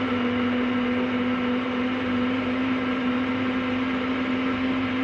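Countertop jug blender running, its motor giving one steady hum as it purees a green smoothie of lettuce, cucumber, apple, lemon and water that is already liquefied. The pitch dips briefly right at the start, then holds level.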